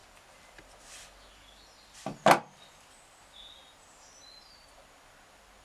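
Multitool awl being worked through a plastic bottle cap to pierce it: faint scraping, then two short sharp sounds about two and a half seconds in, the second the louder, as the point pushes through the plastic.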